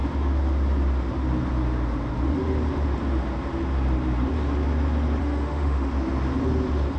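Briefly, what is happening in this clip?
Heavy diesel truck engine running at a steady low idle.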